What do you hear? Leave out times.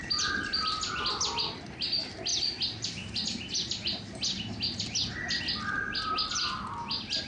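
Birds chirping.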